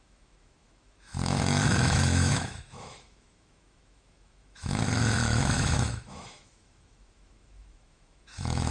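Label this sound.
snoring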